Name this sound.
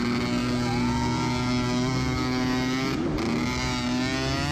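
ATV engine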